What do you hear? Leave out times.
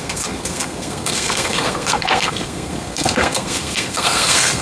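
Soft rustling of old book paper as pages are turned and smoothed flat by hand, with a few small taps and crinkles.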